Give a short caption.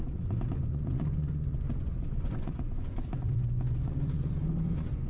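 Ford F-150 pickup heard from inside the cab while driving on an ice road.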